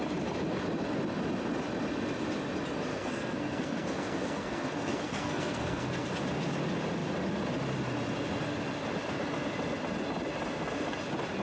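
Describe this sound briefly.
A long freight train's tank cars and covered hoppers rolling past close by: a steady, loud rumble of steel wheels on the rails, with clicking as the wheels pass over the rail joints.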